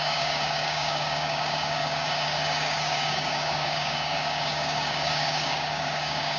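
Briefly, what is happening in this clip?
Small MASTER DSM55 rice combine harvester running steadily while it cuts and threshes rice, a constant engine and machinery hum with a few held tones.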